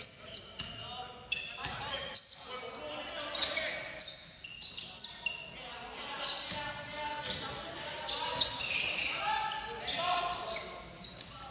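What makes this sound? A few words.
basketball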